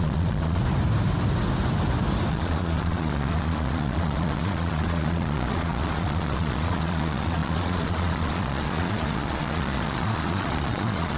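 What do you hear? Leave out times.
Steady highway traffic noise from the elevated roadway overhead, a continuous low noise with no breaks.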